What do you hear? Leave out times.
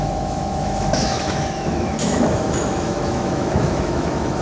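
Kawasaki Heavy Industries C151 metro train heard from inside the car: a steady motor hum and rumble.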